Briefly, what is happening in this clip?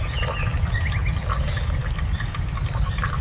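Repeated short chirping calls from wild animals, coming in quick runs throughout, over a steady low rumble.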